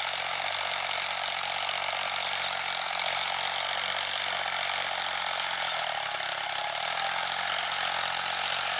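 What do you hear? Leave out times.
New Holland TT55 tractor's diesel engine running steadily while pulling a tined cultivator through the soil.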